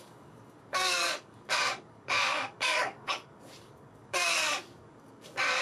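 Fledgling crow giving a string of harsh caws, about seven, with a short pause in the middle. These are begging calls, made with the beak gaping toward food held out to it.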